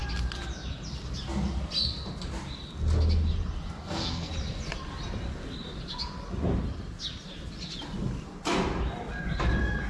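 Small birds chirping outdoors in short, scattered high calls and quick glides. Under them runs a low rumble that swells briefly about three seconds in, and a sharp click comes near the end.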